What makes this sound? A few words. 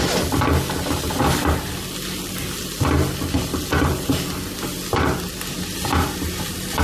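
stirring in pan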